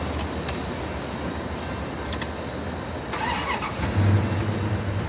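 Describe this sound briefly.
Road traffic: cars passing on the road, with a steady low hum.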